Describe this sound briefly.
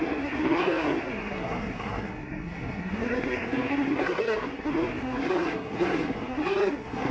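Onboard sound of a 7-inch FPV racing quadcopter, its four 2507 1500KV brushless motors and propellers on a 6S battery buzzing as heard by the GoPro mounted on the frame.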